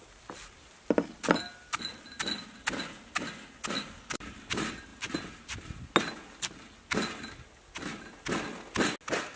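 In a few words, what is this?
mortar and pestle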